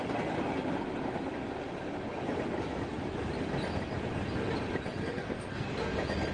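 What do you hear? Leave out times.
Freight train of tank cars rolling past at speed: a steady, loud rumble and clickety-clack of steel wheels over the rail joints.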